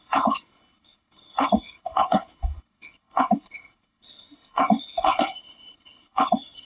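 Computer mouse clicks, single and in quick pairs, spaced unevenly: right-clicking table rows and picking Insert Rows from a context menu.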